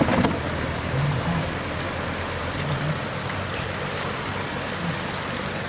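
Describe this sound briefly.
Shallow floodwater running steadily across a road surface, with a few sharp splashes from fish flapping and boots wading in the water.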